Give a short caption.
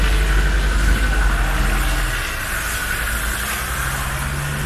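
A 4x4's engine running as it drives off-road.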